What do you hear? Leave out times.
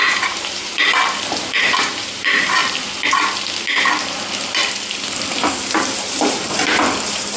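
Chopped red onion frying in butter and oil, sizzling, with a wooden spatula knocking and scraping against the pan and plate as the onion is tipped in and stirred.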